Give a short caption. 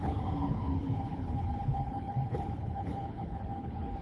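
SMRT metro train on elevated track: the rumble and clatter of the wheels, with the traction motors' whine falling in pitch as the train brakes into the station.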